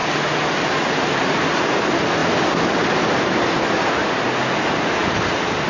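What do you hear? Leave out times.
Sea surf breaking steadily on a sandy shore, with wind buffeting the microphone.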